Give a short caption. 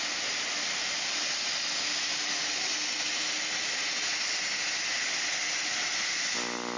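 A steady, even hiss.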